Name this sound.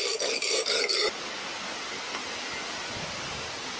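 sharpening stone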